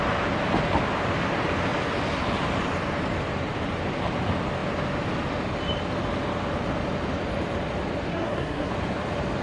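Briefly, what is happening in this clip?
Steady outdoor background noise.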